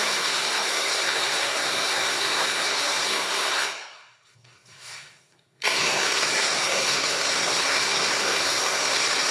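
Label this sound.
rotary hammer drill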